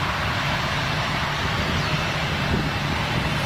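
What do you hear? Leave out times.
Boeing 737-700's CFM56-7B turbofan engines running steadily, a constant jet noise with a faint high whine.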